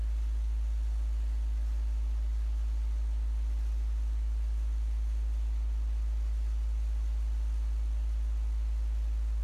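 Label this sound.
subwoofer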